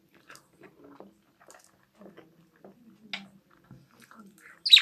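Close-up eating sounds: a person chewing and biting soft food, with small wet mouth noises. One short, sharp, high-pitched sound cuts in near the end.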